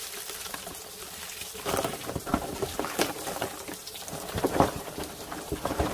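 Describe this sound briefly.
Irregular knocks, taps and scraping sounds, with a bird cooing.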